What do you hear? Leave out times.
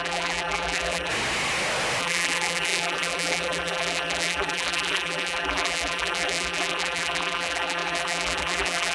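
Copenhagen Suborbitals TM65 liquid-fuel rocket engine, burning ethanol and liquid oxygen, igniting on a static test stand.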